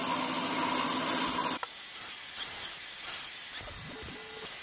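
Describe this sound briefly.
Proxxon MF70 micro mill, driven by a brushless outrunner motor, milling an aluminium plate: loud.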